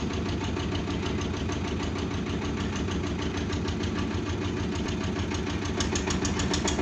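Engine of a Jaggat Jit trailer-mounted borewell drilling rig running steadily with a fast, even beat. About five and a half seconds in, a louder rhythmic knocking sets in, about three to four beats a second.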